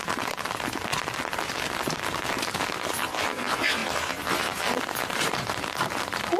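Soda fizzing and spraying out of a shaken, Mentos-loaded bottle: a dense crackling hiss of spattering droplets. A short high yelp near the end.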